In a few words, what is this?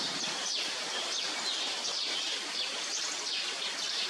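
bird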